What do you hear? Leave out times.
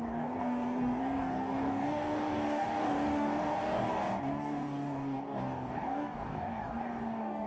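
Dirt-track late model race car's V8 engine at racing speed, heard from inside the cockpit. Its pitch climbs along each straight and drops off sharply into each turn, again and again.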